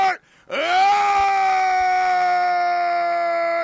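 Radio football commentator's drawn-out goal shout, the long held 'gooool'. It breaks off briefly near the start, then is held again for about three seconds, slowly falling in pitch.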